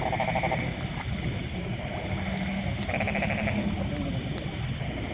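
Frogs calling in a flooded rice paddy at night: short, rapidly pulsed bleating trills, one about half a second in and another about three seconds in, over a steady high-pitched background chorus.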